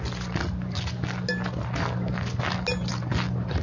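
Footsteps crunching softly on a woodland trail, with two sharp little clicks, one about one and a half seconds in and one near three seconds.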